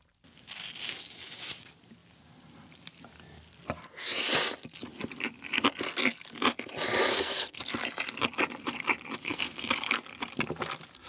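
Close-miked eating sounds: a brief scrape of chopsticks on kimchi about half a second in, then loud wet slurping of Chapagetti black-bean instant noodles with crunching and chewing of spicy napa cabbage kimchi, in two longer slurps and many short smacks and crunches.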